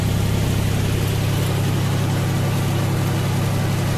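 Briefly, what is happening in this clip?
A John Deere tractor's diesel engine runs at a steady drone while the tractor pulls a working rotavator through the soil.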